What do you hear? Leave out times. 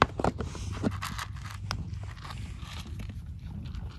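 Stray cats chewing and crunching their food, a scatter of irregular small crunches and clicks.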